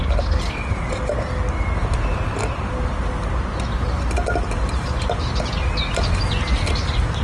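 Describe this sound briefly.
Empty tin can being chewed and pawed by a Labrador puppy: scattered light metallic clicks and taps of teeth and claws on the can.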